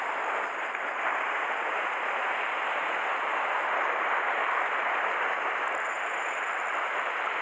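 Sea waves washing and foaming over shore rocks, a steady rush of surf.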